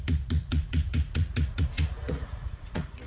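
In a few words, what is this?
hammer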